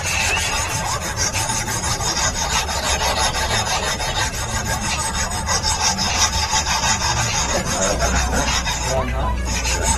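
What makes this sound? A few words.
sanding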